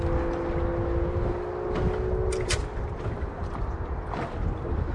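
Wind buffeting the microphone on a small boat, with a steady hum that fades out about two seconds in. Two sharp clicks follow shortly after.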